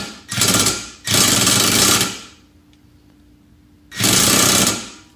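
Cordless impact wrench hammering on the pinion nut of a Ford 8.8 rear differential in four bursts, two short ones and then two longer ones, with pauses between, as it strains to tighten the nut.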